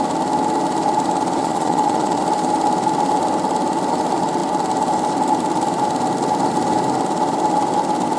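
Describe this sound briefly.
8mm film projector running: a steady, fast mechanical clatter from the film-advance mechanism and motor.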